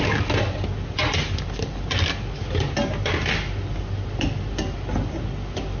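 Wooden spoon stirring and tossing vegetables and chicken in a non-stick frying pan: irregular knocks and scrapes against the pan, loudest about a second in and thinning out in the second half.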